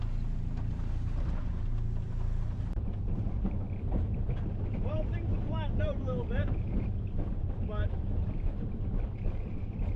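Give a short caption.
A motorboat's engine running steadily under way, with the rush of water and wind buffeting the microphone.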